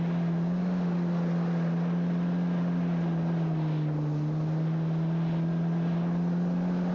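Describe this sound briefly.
Yamaha GP1800R SVHO jet ski's supercharged four-stroke engine running steadily at speed, its drone dipping slightly in pitch several times, over the rush of water spray and wind.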